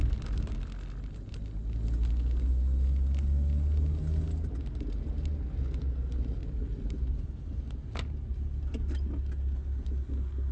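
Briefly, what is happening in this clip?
Car driving through town streets, heard from inside the cabin: a steady low rumble of engine and road.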